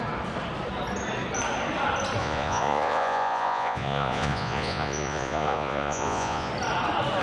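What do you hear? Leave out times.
A basketball being dribbled on a wooden sports-hall court during live play, with sneakers squeaking and players and spectators calling out, all echoing in the large hall.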